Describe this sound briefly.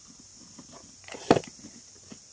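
Scattered taps, knocks and clicks of small wooden boxes and a hot glue gun being handled and set down on a tabletop, over a steady faint high hiss.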